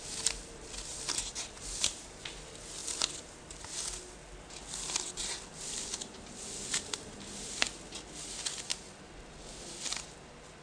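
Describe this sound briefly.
Close-miked ASMR handling sounds.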